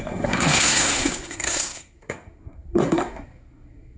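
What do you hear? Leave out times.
A homemade Rube Goldberg machine running.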